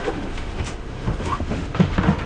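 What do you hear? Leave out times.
Sailboat in a storm at sea: a steady low rumble of wind and sea, with knocks, rattles and short creaks from the boat and her loose gear as she is tossed about in the waves.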